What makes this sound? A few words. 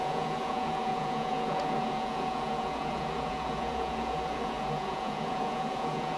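elevator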